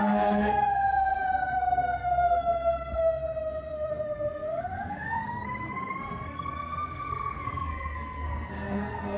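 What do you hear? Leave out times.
Fire engine's mechanical Q siren winding down slowly.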